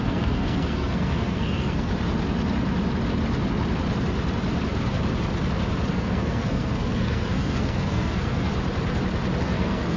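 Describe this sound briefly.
Power-driven paddy thresher running steadily, its belt-driven drum beating rice sheaves as they are fed in and throwing out the threshed straw: a constant mechanical hum under an even rattling rush.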